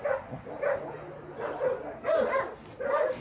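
A dog barking repeatedly, roughly two short barks a second, louder in the second half.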